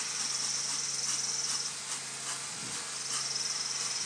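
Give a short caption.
Honey bees buzzing around an opened hive, over a steady low hum.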